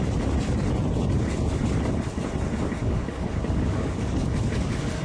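Diesel-hauled passenger train running on a curve, heard from an open carriage window: a steady low diesel engine note under wheel and coach running noise.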